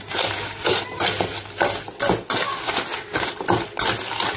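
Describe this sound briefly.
Wire whisk beating granulated sugar into mashed banana in a stainless steel bowl: a fast, busy rattle and scrape of the wires against the metal.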